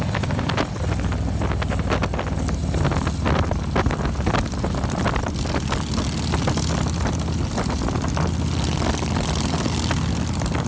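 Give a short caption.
Motorcycle engine running at road speed, heard from the rider's seat, its note shifting up and down now and then, with wind buffeting the microphone.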